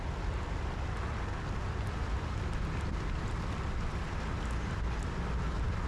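Steady wash of rain over floodwater on a street, with wind buffeting the microphone as a low rumble and a few faint drop ticks.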